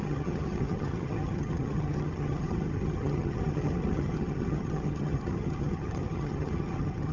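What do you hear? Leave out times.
Steady wind and road noise from a racing bicycle ridden at speed in a criterium.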